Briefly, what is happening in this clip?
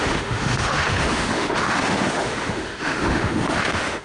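Skis sliding and scraping over packed snow, with wind rushing on the microphone.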